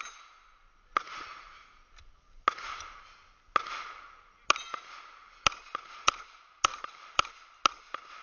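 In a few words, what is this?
pistol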